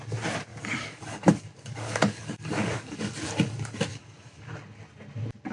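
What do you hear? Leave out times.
Leather upholstery cover rustling and rubbing as it is pressed and smoothed by hand into the buttoned tufts of a chesterfield sofa.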